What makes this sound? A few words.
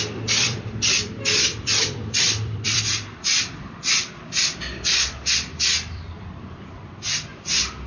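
spray can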